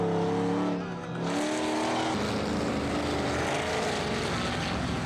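Engines of stripped-down racing combine harvesters running hard at high revs. The sound dips briefly about a second in, then an engine note rises and several machines are heard together.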